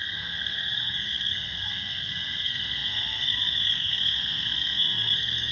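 Dense chorus of spring frogs calling without a break: a steady high-pitched layer of calls with a second, lower layer beneath it, slowly growing a little louder.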